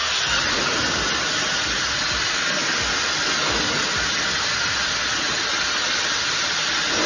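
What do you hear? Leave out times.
Dyson Supersonic hair dryer running steadily, its airflow a continuous rushing hiss that shifts slightly now and then as it is moved over the hair.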